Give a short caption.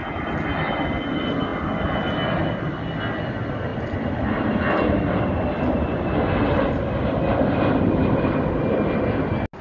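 Twin-engine narrow-body jet airliner climbing out after takeoff.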